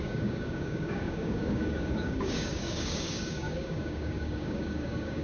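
Steady rumble of a passenger train running, heard from on board, with a thin steady high whine over it. About two and a half seconds in, a hiss rises for roughly a second and fades.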